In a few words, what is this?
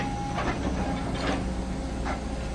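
excavator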